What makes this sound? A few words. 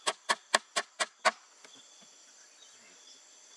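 hatchet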